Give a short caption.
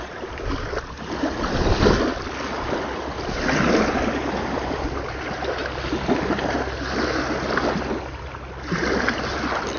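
Small lake waves lapping and washing onto a rocky shore in slow surges, over a steady low wind rumble.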